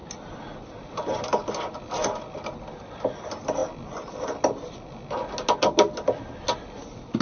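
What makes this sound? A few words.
drill chuck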